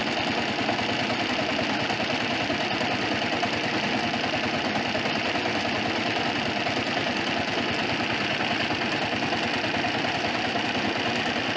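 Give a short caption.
200cc engine running steadily at idle.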